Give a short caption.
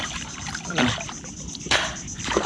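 Steady high-pitched insect drone, typical of crickets or cicadas.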